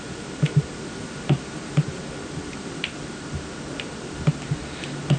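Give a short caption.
Scattered light clicks and soft taps, about a dozen at irregular intervals, as a kitten plays with a dangling cord: paws on a laminate floor and the cord's plug knocking about.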